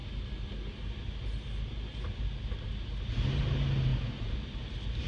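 Chevrolet K20 pickup's engine running soon after a hard cold start, heard from inside the cab. It swells louder twice, about three seconds in and again near the end, as the gas pedal is pumped.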